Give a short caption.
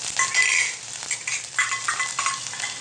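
Mustard seeds, fennel seeds, chopped green chillies and curry leaves sizzling in a little hot oil in a small tadka pan, frying in the oil's own heat with the flame off. Several short, louder scrapes of a utensil against the metal pan break in over the steady sizzle.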